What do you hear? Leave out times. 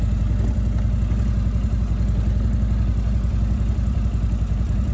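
Indian motorcycle's V-twin engine running at a steady low speed while riding along a sandy dirt trail, a low, even rumble with no revving.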